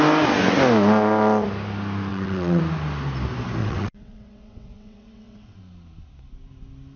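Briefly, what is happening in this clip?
1978 Datsun 280Z's straight-six, breathing through aftermarket headers and a Magnaflow muffler, in two fly-bys. Each time the engine note climbs steadily as the car approaches and drops sharply in pitch as it passes.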